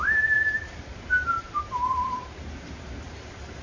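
A person whistling a short tune: a note that slides up and is held for about half a second, then a few shorter notes stepping back down.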